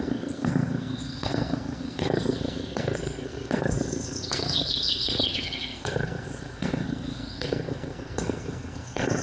Taujėnai, Lithuania, echo steps
I have found some strange spot with short echo in Taujenai manor...